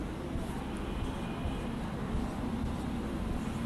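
Steady low rumbling background noise, with a few faint taps of a marker on a whiteboard as dots are drawn.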